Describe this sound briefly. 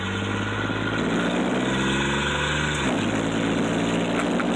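Chevrolet Blazer engine with the muffler and back half of the exhaust cut off, heard from inside the cab as it pulls away from a stop.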